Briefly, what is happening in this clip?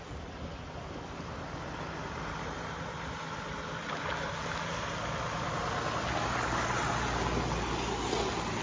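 Off-road 4x4 vehicle driving, engine and tyre noise.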